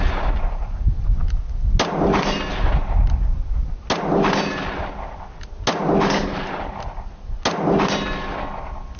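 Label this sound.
pistol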